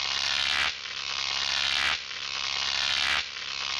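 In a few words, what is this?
microwave door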